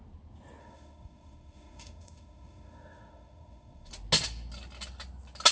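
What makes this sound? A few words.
ladder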